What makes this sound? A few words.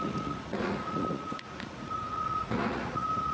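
backup alarm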